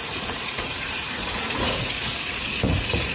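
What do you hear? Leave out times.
Kitchen tap running steadily into a sink while a plastic litter-box panel is rinsed under it.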